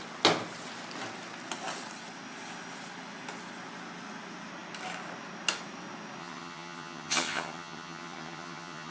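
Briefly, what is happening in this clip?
Sauce simmering in an aluminium pan over a gas burner, a steady hiss and bubbling, with a few sharp clinks of the metal ladle against the pan.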